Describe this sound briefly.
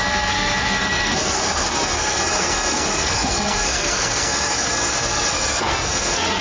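Steady aircraft turbine whine over a loud rush of noise, with a few faint metallic clanks as loading ramps are handled.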